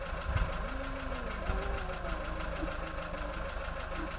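Cats yowling in a standoff: low, drawn-out wavering moans that slide up and down in pitch, over a steady background hum.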